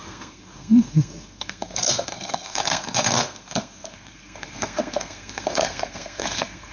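Plastic toys clattering and crinkling as a baby handles a toy basket, in irregular bursts of clicks and rattles, busiest from about one and a half to three and a half seconds in and again near the end. Two short baby grunts about half a second in.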